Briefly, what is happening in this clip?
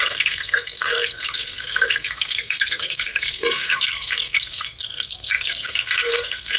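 Hot oil sizzling and crackling in a wok as pieces of fried tofu are lifted out with a metal skimmer.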